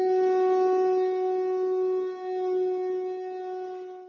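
A conch shell (shankh) blown in one long, steady note that fades away near the end.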